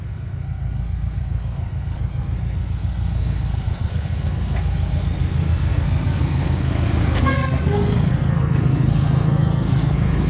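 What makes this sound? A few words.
diesel locomotive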